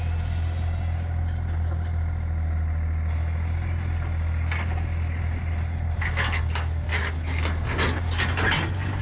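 A 1982 Dodge Ram D150 pushed by hand down a flatbed trailer, its wheels rolling on the wooden deck, over a steady low hum. From about six and a half seconds in, a quick run of creaks and clanks comes from the trailer and ramps as the truck nears the back edge.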